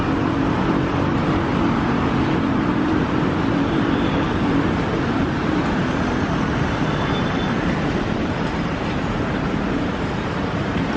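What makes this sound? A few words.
traffic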